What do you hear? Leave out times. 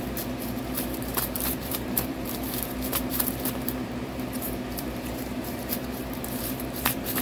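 Tarot cards being shuffled by hand: a long run of soft, irregular card clicks and flicks. A steady low hum sits underneath.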